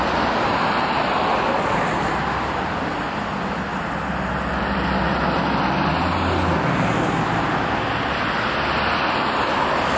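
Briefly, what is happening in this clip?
Steady road traffic noise, a continuous wash of passing vehicles.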